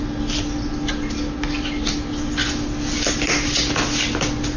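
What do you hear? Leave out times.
Tarot cards being shuffled and handled.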